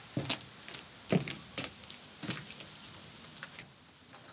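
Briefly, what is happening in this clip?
Irregular clicks, knocks and light rattles of a person clambering out through a hatch and stepping onto dry ground.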